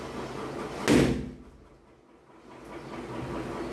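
A giant latex balloon, blown up by mouth inside a T-shirt until overinflated, bursts with a single loud bang about a second in.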